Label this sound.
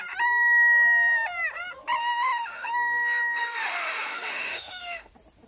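rooster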